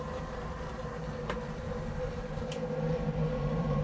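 Steady mechanical hum with a couple of faint clicks, growing slightly louder toward the end.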